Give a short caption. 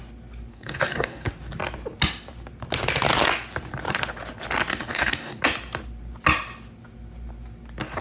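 A deck of tarot cards being shuffled by hand: the cards rustle and slide against each other.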